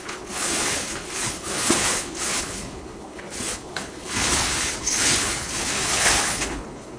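Fabric roller blind being raised by hand: a series of swishing, rubbing pulls, about seven in all, each shorter than a second.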